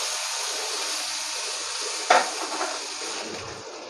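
Flat beans frying in hot mustard oil in a kadai, a steady sizzle that fades near the end, with one sharp knock of the metal spatula against the pan about two seconds in.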